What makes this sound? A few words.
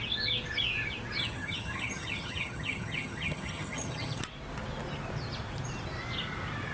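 bird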